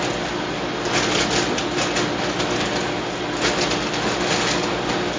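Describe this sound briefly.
Clear plastic bag and newspaper wrapping crinkling and rustling in irregular bursts as it is handled and unwrapped, over a steady low hum.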